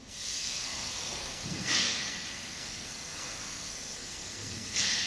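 Steady hissing noise, with two short, louder bursts of hiss about two and five seconds in.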